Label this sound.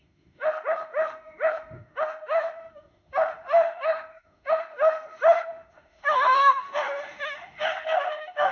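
dog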